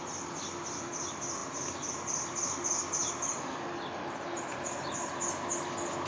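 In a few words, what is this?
insects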